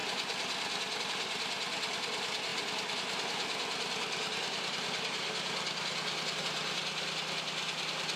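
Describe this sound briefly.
Homemade three-cylinder engine built from Briggs & Stratton single-cylinder engines coupled by a chain, running steadily and sounding much like a three-cylinder.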